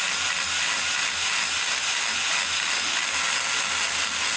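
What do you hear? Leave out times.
Die grinder spinning a flame-shaped carbide burr that cuts into the exhaust bowl of a Chevy 186 small-block cylinder head. It gives a steady high whine over dense grinding hiss, and the pitch sags now and then as the cutter bites.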